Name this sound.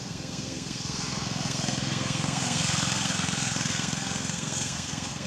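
engine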